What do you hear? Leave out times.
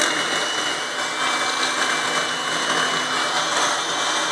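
Electric mixer running steadily, creaming butter and sugar until fluffy, with a thin high whine over the motor noise.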